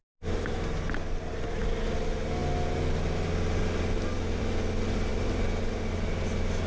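Moving motor vehicle: a steady low engine and road drone, with a couple of brief clicks about a second in.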